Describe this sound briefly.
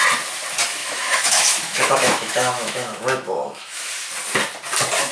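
A cardboard shipping box being opened by hand: irregular tearing, scraping and crackling of cardboard, tape and paper packaging in bursts.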